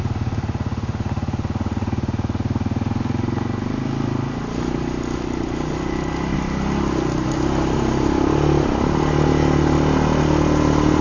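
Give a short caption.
ATV engine running as the machine is ridden.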